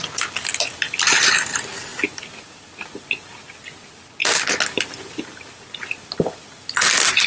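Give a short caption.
Biting into and chewing a fast-food fish taco with breaded fish and lettuce.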